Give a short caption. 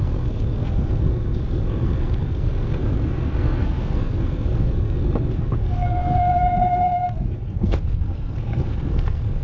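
Steady wind rumble on the microphone of a moving bicycle.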